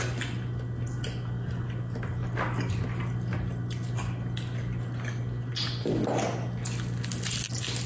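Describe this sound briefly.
Close-up eating sounds: chewing, wet squishing and small clicks as crab meat is picked from the shells, over a steady low hum.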